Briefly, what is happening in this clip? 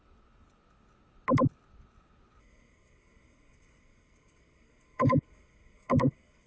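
Computer mouse clicks very close to the microphone, each a quick press-and-release pair.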